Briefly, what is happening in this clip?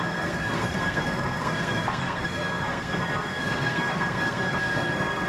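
Steam-driven sawmill machinery running steadily.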